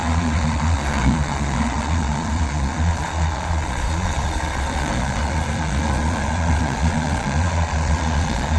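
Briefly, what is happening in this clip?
X1400 industrial multirotor drone hovering, its propellers giving a steady, even hum that holds the same pitch throughout.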